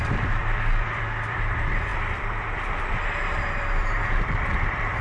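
Fully electric Porsche Formula E race car driving: a steady rushing of tyres and air with a faint high electric whine from its powertrain.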